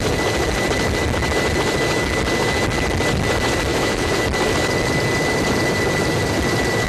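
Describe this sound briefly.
Steady aircraft engine noise heard from inside the cabin, with a constant high-pitched whine over it.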